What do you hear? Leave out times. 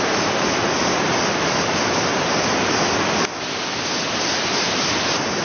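Steady rush of water from a rocky jungle stream and waterfall, an even noise with no voices.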